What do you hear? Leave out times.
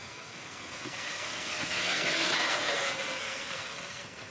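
Traxxas TRX-4 Bronco RC crawler's electric motor and drivetrain whining.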